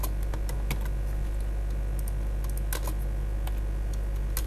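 Typing on a computer keyboard: irregular short runs of key clicks over a steady low hum.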